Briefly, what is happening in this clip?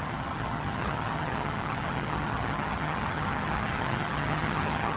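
Steady outdoor ambience: an even hum of distant traffic with a thin, high, continuous chirring of insects.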